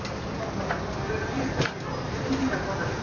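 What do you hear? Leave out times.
Dough deep-frying in a wide round pan of hot oil, a steady sizzle, with a few sharp clinks as the perforated metal skimmer works the pan.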